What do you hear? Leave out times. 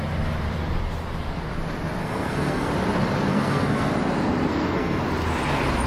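Vehicle engine and tyre-on-road noise heard from inside the cab on a highway.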